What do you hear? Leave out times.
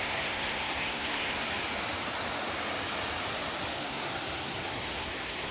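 Small forest waterfall pouring into a pool: a steady rush of falling water.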